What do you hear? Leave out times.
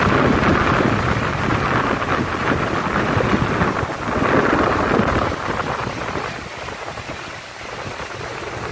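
Small waves washing up a flat sandy beach, with wind buffeting the microphone.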